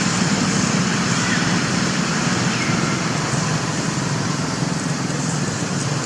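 Steady outdoor background noise: an even low rumble with a hiss over it, without distinct calls or knocks.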